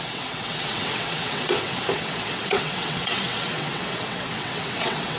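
A metal spoon stirring soup in a small saucepan, clinking sharply against the pot about seven times at irregular intervals over a steady hiss.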